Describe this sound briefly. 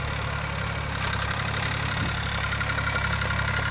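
Diesel engine of an Everun ERE18 1.8-ton mini excavator running steadily.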